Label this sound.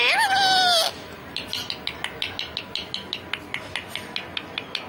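parakeet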